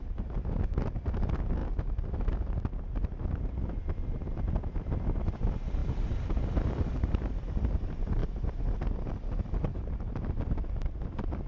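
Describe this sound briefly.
Wind buffeting the microphone of a motorcycle riding at highway speed: a steady, heavy low rumble of rushing air that covers the bike's engine.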